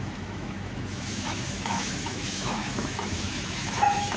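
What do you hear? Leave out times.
Tomato and onion gravy sizzling in a frying pan while a metal spoon stirs it, clicking and scraping against the pan.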